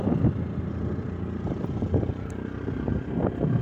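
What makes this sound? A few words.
motorcycle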